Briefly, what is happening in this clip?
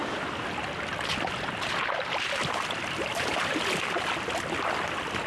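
Shallow woodland stream running over stones, a steady rushing with trickles.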